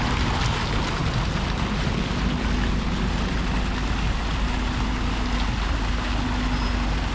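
Street fountain's water jets splashing steadily into a basin, a dense even hiss of falling water, with a low rumble and a steady low hum of traffic underneath.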